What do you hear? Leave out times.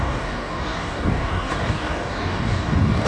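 Wind rumbling on the microphone outdoors.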